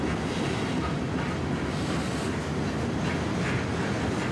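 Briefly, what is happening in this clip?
Freight cars of a mixed manifest train rolling past close by: a loud, steady rumble of steel wheels on the rails.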